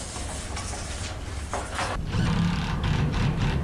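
A long steel roofing panel scraping and rattling as it is slid up onto the roof. A sharp click comes about two seconds in. Then a cordless DeWalt impact driver runs with a pulsing rattle, driving a screw into the metal roofing.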